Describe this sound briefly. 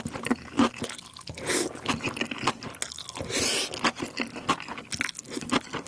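Close-miked slurping and chewing of saucy black-bean instant noodles (Chapagetti) with kimchi: a steady run of wet smacks and small clicks, broken by several louder slurps.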